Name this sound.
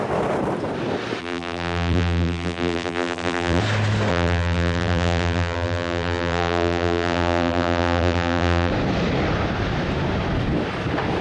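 airplane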